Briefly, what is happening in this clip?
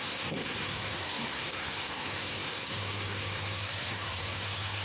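Onions and tomatoes frying in oil in a non-stick kadhai, a steady soft sizzle with a few faint ticks and a low hum underneath.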